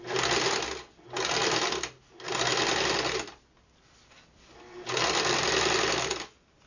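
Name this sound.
sewing machine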